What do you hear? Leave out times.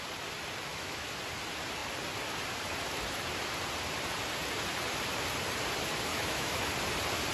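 Heavy rain pouring down onto a flooded dirt road and the surrounding leaves.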